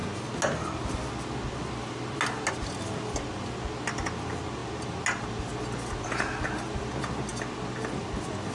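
Light metallic clicks and ticks as a new Fram spin-on oil filter is threaded onto its mount by hand. Three sharper clicks stand out among the small ticks, over a steady low hum.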